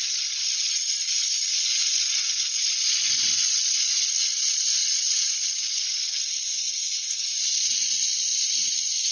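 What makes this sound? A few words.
blowtorch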